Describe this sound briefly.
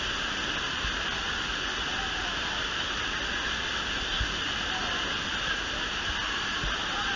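Artificial waves in a wave pool breaking and washing across the shallow water in a steady rush, with faint distant calls and voices of bathers.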